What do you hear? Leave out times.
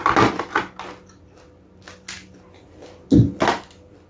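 Cooked crab shell being cracked and broken apart by hand.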